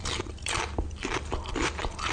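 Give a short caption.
Close-miked mouth sounds of a person eating: a mouthful of spicy Korean mixed noodles taken in.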